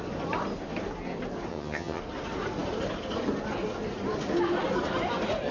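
Indistinct chatter of many people talking at once, with no single voice standing out.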